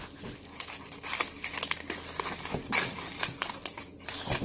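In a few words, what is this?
packing paper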